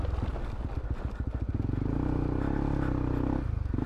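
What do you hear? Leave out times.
Honda CB150X's single-cylinder engine running as the motorcycle is ridden.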